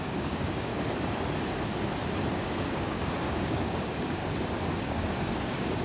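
Swollen monsoon mountain river rushing over rocks in whitewater rapids: a steady, dense rush of water.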